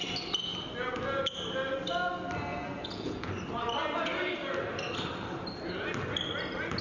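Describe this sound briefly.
Basketball being dribbled on a hardwood gym floor, with indistinct voices of players and spectators and short high squeaks, all echoing in a large gym.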